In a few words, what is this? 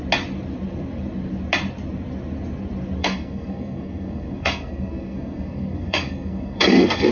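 metronome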